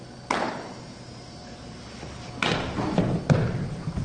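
Sharp knocks with a short echo: one about half a second in, a louder one about two and a half seconds in, then a few lighter taps.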